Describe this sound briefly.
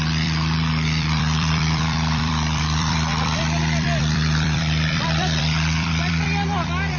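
John Deere tractor's diesel engine running hard and steadily under heavy load as it drags a train of sack-weighted disc harrows through soft soil.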